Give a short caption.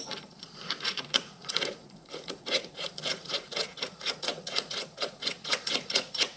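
Metal clicks as a nut is worked on an outboard motor's throttle linkage.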